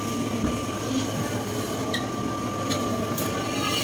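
Steady store background hum with a faint high steady tone running through it, and a single soft thump just under a second in.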